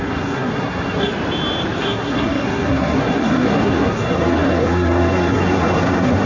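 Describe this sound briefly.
City street traffic noise: engines of passing vehicles.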